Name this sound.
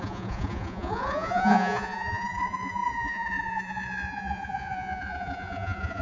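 fire truck siren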